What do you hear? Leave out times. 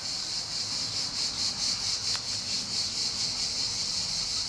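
A chorus of cicadas buzzing steadily, with a fast, even pulsing, and a few faint clicks over it.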